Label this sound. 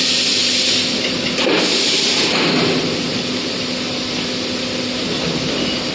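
metal parts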